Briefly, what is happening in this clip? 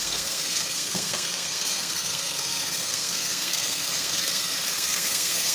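Chicken breast strips sizzling steadily as they fry in butter in a nonstick pan, with a few scrapes of a spatula turning them.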